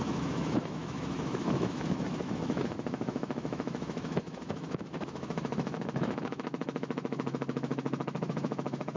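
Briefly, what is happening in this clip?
Small helicopter in low flight, heard from inside the cockpit: engine and rotor running steadily with a fast pulsing chop from the blades.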